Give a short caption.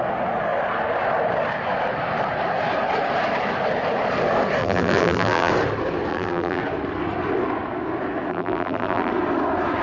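Jet noise of a Sukhoi Su-37 fighter's twin turbofan engines as it flies overhead.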